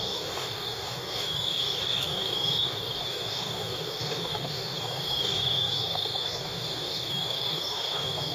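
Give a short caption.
Crickets trilling in the background.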